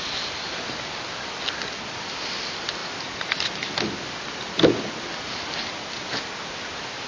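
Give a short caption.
Steady, even outdoor hiss picked up by a nest camera's microphone.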